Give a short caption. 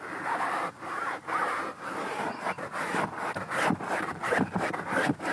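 Close rubbing and scraping on fabric in quick, irregular strokes, from truck seat upholstery being worked over.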